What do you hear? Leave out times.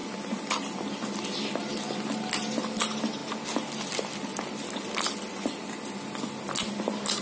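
Close-up eating of a soft coconut-and-palm-sugar filled snack: quiet chewing with scattered short mouth clicks and smacks. A faint steady hum runs underneath.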